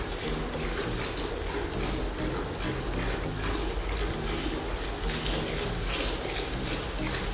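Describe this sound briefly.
A cow being milked by hand, milk squirting into a steel pail in a steady, even rhythm of alternating strokes.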